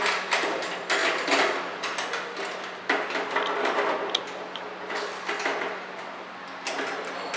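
Irregular metallic clicks, taps and scrapes of a hex key being fitted into and turned in the socket-head bolts of a steel machine frame, tightening them down, over a steady low hum.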